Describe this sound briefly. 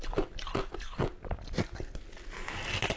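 Close-miked biting and chewing of white, snow-like frozen ice: a continuous run of rapid, crisp crunches.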